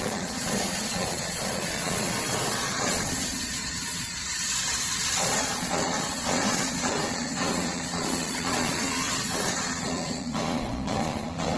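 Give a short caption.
1500 W handheld fiber laser cleaning rust off a steel tube frame: a steady crackling hiss as the beam burns the rust away.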